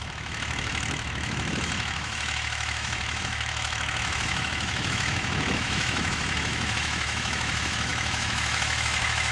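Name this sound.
tractor engine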